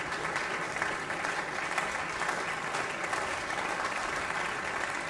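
Concert audience applauding steadily, a dense even clapping.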